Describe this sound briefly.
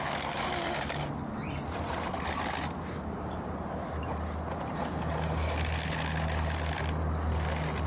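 Domestic hens clucking and pecking at grain in a bowl riding on a toy remote-control car, their beaks tapping in scattered clicks.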